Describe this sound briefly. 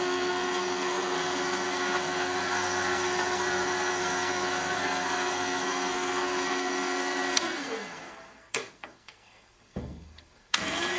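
Proxxon mini metal lathe's spindle motor running unloaded with a steady whine in several tones. It is switched off and on several times, with clicks of the switch.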